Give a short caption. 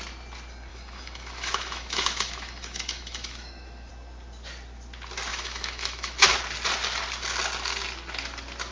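Gift-wrapping paper crinkling and crackling in irregular runs as the cat wrapped in it shifts about.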